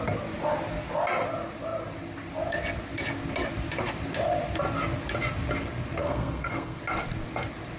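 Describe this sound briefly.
A spoon scraping and knocking against a pot as thick, creamy rice pudding is scraped out into a glass baking dish: irregular sharp clinks and short scrapes with soft wet plops.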